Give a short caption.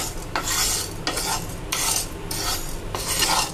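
Wooden spatula stirring whole spices, dry-roasting in a nonstick frying pan.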